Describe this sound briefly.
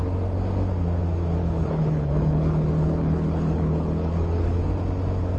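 Single-cylinder Briggs & Stratton Animal four-stroke engine of a caged dirt-track kart racing at speed. It revs up and holds on each straight.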